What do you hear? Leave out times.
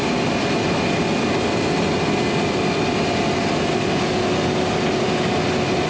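A steady, unchanging engine drone: a constant rushing noise with a few held tones running through it.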